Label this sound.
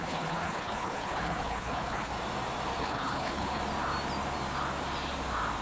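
crow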